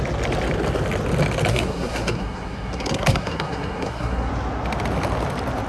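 City street ambience: a steady low traffic rumble with scattered small clicks and knocks, and one sharp knock a little past the middle.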